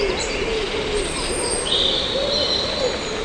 Dartington, Devon, UK - soundcamp2015dartington river wood pigeon